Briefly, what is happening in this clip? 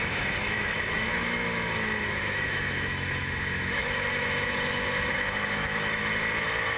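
Twin-cylinder road-racing motorcycle engine at high revs, heard from an onboard camera.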